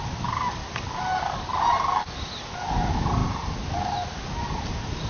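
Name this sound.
goose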